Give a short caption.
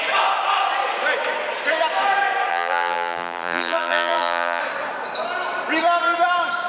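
Live basketball game sound in a school gym: the ball bouncing on the hardwood floor amid indistinct voices of players and spectators, echoing in the large hall.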